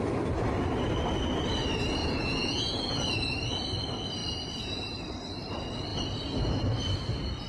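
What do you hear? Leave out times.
R62 subway train pulling into a station and braking to a stop.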